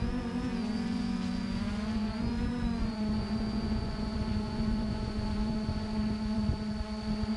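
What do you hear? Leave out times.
Multirotor drone's motors and propellers whining steadily, heard close from the drone's own camera.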